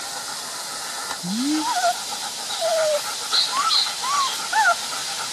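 Three-week-old Beauceron puppies giving short, high whimpers and squeaks, about half a dozen scattered through the second half, each sliding up and down in pitch.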